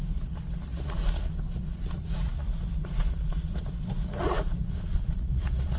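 Steady low rumble of a gondola lift cabin running along its cable, heard from inside the cabin, with scattered rustles and a short scrape about four seconds in.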